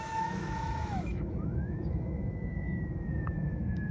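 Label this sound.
RC plane motor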